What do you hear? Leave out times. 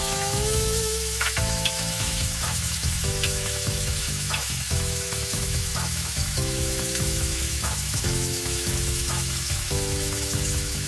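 Tofu deep-frying in a wok of hot oil: a steady, dense sizzle, with an occasional clink of a metal ladle stirring against the wok.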